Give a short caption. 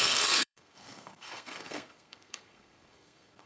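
Power miter saw cutting pine in several edited-together cuts that start and stop abruptly; in one, the saw's motor whine climbs as it spins up, holds through the cut and falls away as the blade winds down.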